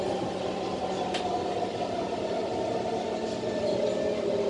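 Inside a Kawasaki Heavy Industries C151 metro train running between stations: a steady running noise with a whine in several tones that drift slowly in pitch. A single sharp click comes about one and a half seconds in.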